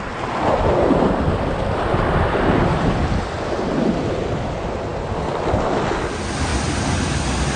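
Ocean surf washing in over rocks in several swells, the strongest about half a second in, with wind buffeting the microphone.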